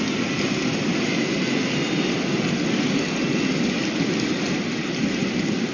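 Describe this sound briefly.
Football stadium crowd noise.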